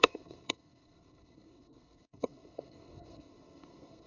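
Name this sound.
air rifle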